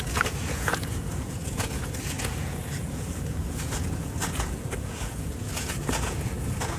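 Crumbly dried charcoal, sand and cement mix being crushed, with grit and small lumps dropping and pattering into water in a basin; many short, crisp crackles over a low rumble.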